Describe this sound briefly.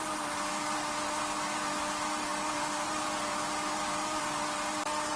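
Countertop blender motor running at full speed with a steady whine, blending banana, orange and frozen red berries with a little water into a smoothie.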